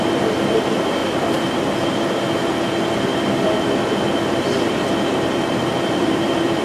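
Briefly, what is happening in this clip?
Steady hum of running kitchen machinery: a constant low drone with a faint high whine above it, unchanging in level.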